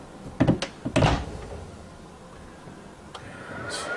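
Two knocks about half a second apart from the Aristocrat M Plus 25D cabinet humidor's door being handled, the second louder; a faint rising whine starts near the end.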